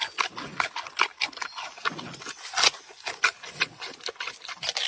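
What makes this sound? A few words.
panda eating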